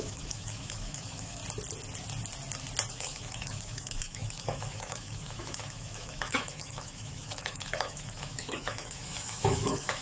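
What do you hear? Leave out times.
Fried rice with long beans and egg sizzling in a frying pan, with a spatula scraping and tapping the pan as it is stirred.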